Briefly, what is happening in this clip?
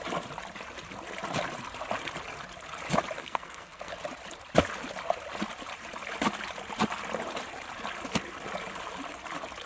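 Muddy water running and trickling down a narrow channel dug in wet earth.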